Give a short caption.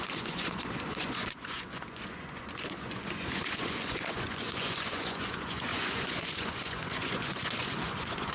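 Continual irregular crackling and rustling of rotten wood and bark being broken off a decaying stump and gathered by hand.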